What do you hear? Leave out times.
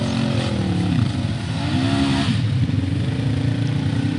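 Side-by-side UTV engines revving up and down over and over as the machines spin and slide through mud.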